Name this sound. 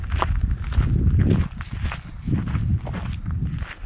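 footsteps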